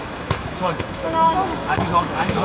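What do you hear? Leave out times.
Two sharp thuds of a football being kicked.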